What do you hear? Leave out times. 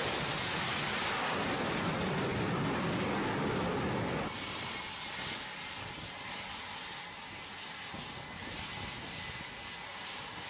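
F/A-18 Super Hornet jet engines running, heard in several cut-together stretches: first a steady rushing noise.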